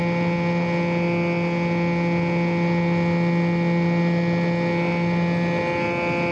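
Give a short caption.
Model airplane's motor and propeller heard from on board the plane: a steady drone made of several fixed tones.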